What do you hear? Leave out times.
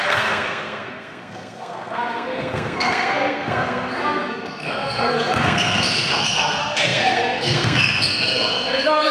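Basketball game on a gym court: the ball bouncing and players' voices echoing in the hall.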